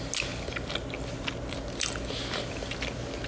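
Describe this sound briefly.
A person chewing and biting into a spaghetti sandwich on white bread close to the microphone.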